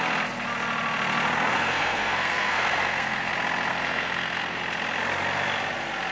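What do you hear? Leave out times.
Diesel engine of a TYM T413 sub-compact tractor running steadily as the tractor drives across the paddock, dragging its grapple tines through the grass.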